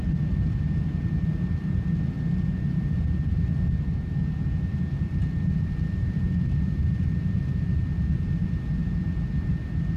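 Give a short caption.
Cabin noise of an Airbus A380-800 at takeoff thrust, lifting off and climbing out: a loud, steady deep rumble of its four jet engines and the airflow, heard from inside the cabin.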